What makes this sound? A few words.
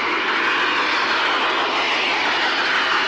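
steam locomotive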